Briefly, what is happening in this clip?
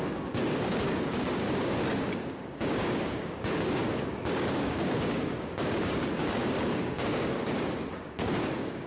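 Aerial fireworks barrage.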